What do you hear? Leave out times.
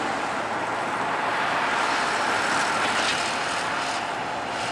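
A DM&E freight train running along the tracks at a distance.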